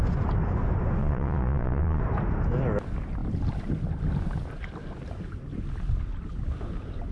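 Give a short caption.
Wind rumbling and buffeting a head-mounted action camera's microphone in gusts, with scattered knocks from handling in a kayak.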